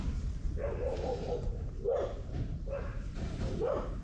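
Pit bull puppies making several short, soft vocal sounds while they lie together chewing a cord, the loudest about two seconds in.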